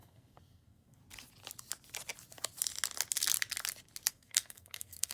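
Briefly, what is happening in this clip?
Foil baseball card pack wrapper being torn open and crinkled by hand.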